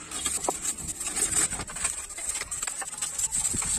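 Water jet spraying onto a car's muddy plastic front bumper to wash it: a steady hiss with spattering.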